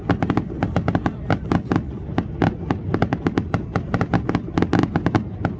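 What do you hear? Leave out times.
Fireworks crackling.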